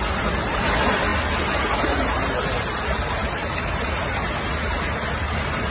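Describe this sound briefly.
Steady rushing wash of water as a small car wades slowly through deep floodwater.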